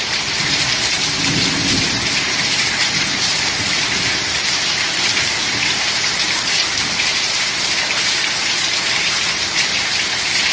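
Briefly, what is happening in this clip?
Heavy rain falling steadily, a dense even hiss.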